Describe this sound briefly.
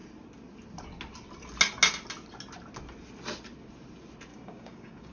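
Hands eating rice from large stainless-steel platters: scattered clinks and scrapes against the metal, with a few louder knocks.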